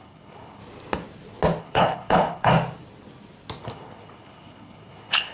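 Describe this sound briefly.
Scattered clicks and knocks of a plastic mixer-grinder jar base and its spindle parts being handled and tapped.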